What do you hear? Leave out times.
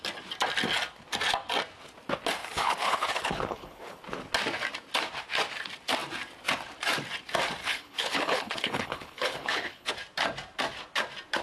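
Steel shovel digging and scraping into stony, sandy soil, with gravel and small stones crunching and clinking in quick repeated strokes.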